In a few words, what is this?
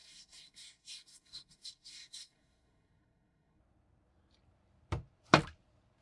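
toothbrush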